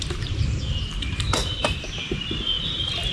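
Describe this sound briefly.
Birds singing and chirping over a low rumble.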